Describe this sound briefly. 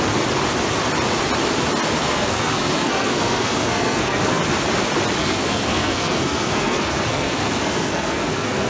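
Rocky mountain stream rushing over stones and between boulders: a steady, even rush of water.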